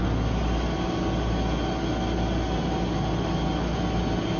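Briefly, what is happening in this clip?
Steady mechanical drone with a hum of several tones.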